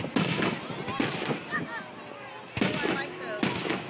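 Aerial firework shells bursting overhead: four sharp bangs, unevenly spaced over the few seconds.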